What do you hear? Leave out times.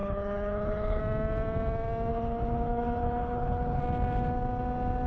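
Yamaha DT two-stroke motorcycle engine under acceleration.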